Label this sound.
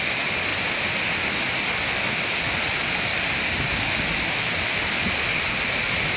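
stream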